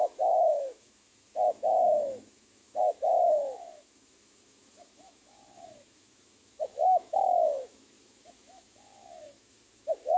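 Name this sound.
spotted dove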